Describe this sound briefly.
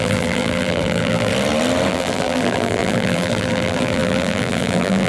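Several demolition-derby minivan engines running hard and revving, their pitch rising and falling over and over as the vans accelerate, push and back off.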